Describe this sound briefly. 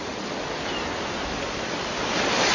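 Muffled underwater rush of scuba diving heard through a camera housing, with two louder swells of bubbling.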